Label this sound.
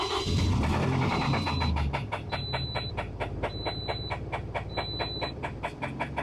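car engine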